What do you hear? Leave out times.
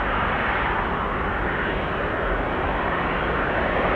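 Airbus A330-300's jet engines running as the airliner rolls along the runway after landing.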